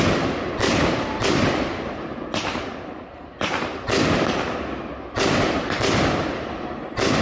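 Fireworks display: aerial shells bursting overhead. About a dozen sharp bangs come at uneven intervals, each followed by an echo that dies away over about a second.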